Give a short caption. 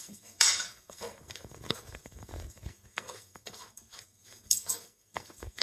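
Spoon stirring a dry flour-and-breadcrumb mix in a glass plate: irregular scrapes and clinks of the spoon against the glass, with a few sharper knocks among them.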